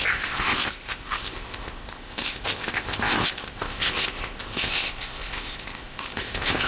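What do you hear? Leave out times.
Glossy paper booklet pages being turned and handled close to the microphone: irregular rustling with louder swishes as the pages flip.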